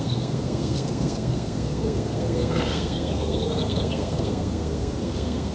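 Outdoor ambience: a steady low background rumble, with a small bird chirping faintly near the start and in a quick run of short chirps about two and a half seconds in.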